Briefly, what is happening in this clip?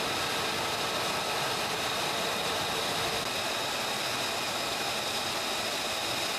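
F-35 Lightning II's Pratt & Whitney F135 jet engine idling.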